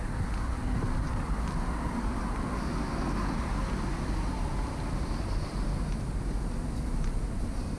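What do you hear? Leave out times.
Road traffic passing on a multi-lane city street.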